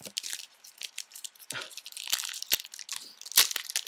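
Foil trading-card pack wrapper being crinkled and torn open, with sharp crackles that grow louder in the second half.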